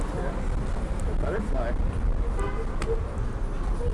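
Outdoor street noise with a heavy low rumble throughout, faint voices, a brief pitched tone about two and a half seconds in and a sharp click just after.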